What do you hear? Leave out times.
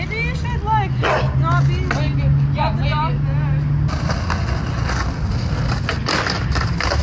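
Skateboard wheels rolling on concrete.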